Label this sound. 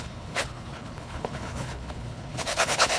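sandpaper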